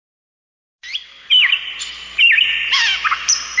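Birds chirping and singing, starting about a second in: a quick string of short, sweeping whistled calls that grows busier toward the end.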